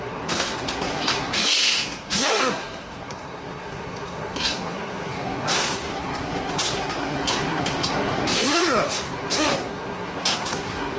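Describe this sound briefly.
Pneumatic impact wrench run in repeated short bursts, spinning nuts off an air-cooled VW 1600 engine case during teardown.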